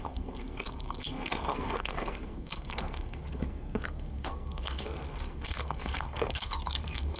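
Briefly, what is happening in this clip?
Bubblegum being chewed with the mouth open.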